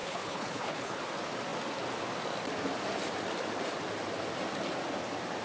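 Steady rush of river water running over rocks in a shallow, rocky stream.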